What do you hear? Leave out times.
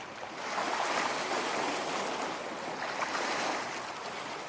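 Ocean waves breaking on a beach.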